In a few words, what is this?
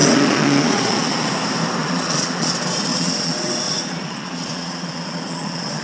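motor vehicle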